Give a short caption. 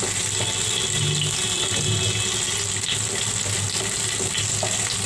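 Whole spices (green cardamom, cloves and black peppercorns) frying in hot oil in a nonstick pan, with a steady sizzle full of fine crackles.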